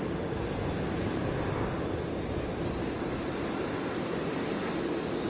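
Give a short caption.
Airbus A330 jet airliner landing and rolling out on the runway.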